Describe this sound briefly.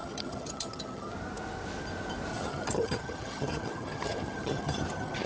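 Line noise on a tapped overhead telephone line: a steady high whine that wavers slightly in pitch, with scattered sharp clicks and crackles.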